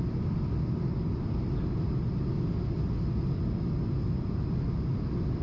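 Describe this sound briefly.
Steady cabin noise of an Airbus A220 in flight, heard from a window seat: a low, even rumble of its Pratt & Whitney PW1500G turbofans and the airflow past the fuselage, with a faint steady high whine.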